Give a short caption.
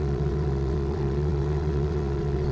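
Outboard motor of a dinghy running at a steady speed.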